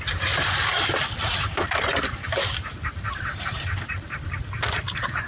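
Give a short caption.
A toddler slurping ranch dressing from a small cup tipped up to his mouth, in short irregular bursts.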